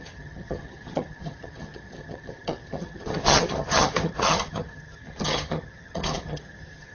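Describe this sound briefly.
Irregular clicks, knocks and rattles of a Toyota Previa's door handle and trim parts being handled and fitted back into the front door.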